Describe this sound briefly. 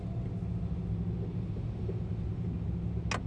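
CSX freight train of covered hoppers and tank cars rolling slowly past.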